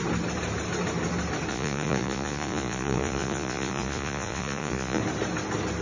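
Dual-action exercise bike's flywheel whirring steadily as it is pedalled.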